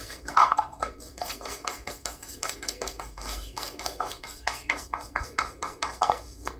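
A nitrile-gloved hand handles a small plastic cup of paint while pouring: a rapid, irregular run of small clicks and rubbing, with one louder click about half a second in.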